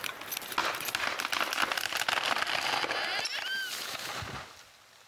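A tall pine falling: a run of sharp cracks and snaps with a swelling rush as it comes down through the branches of neighbouring trees. A short high call sounds about three and a half seconds in, and the sound dies away about four and a half seconds in.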